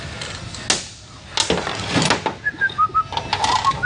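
Metal engine parts and tools knocked and set down on a workbench during a Harley Twin Cam engine teardown, a few separate sharp knocks, followed in the second half by a string of short high chirps.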